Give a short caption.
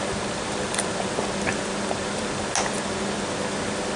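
A few sparse, sharp clicks from a lock pick working the pin stacks of a Baldwin lock cylinder held under tension.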